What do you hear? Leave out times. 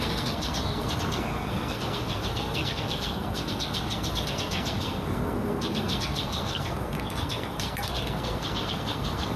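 Small birds chirping faintly, in runs of rapid chirps, with a few sharp clicks here and there.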